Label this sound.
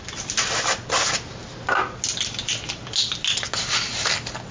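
measuring spoons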